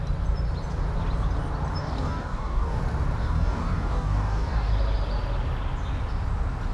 all the mornings of the ... - apr 27 2013 sat
Maribor, Slovenia